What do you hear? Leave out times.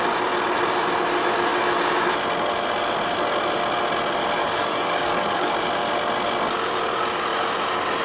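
Horizontal boring mill face-milling a thick metal heat exchanger plate: a steady run of cutting noise over a constant machine whine.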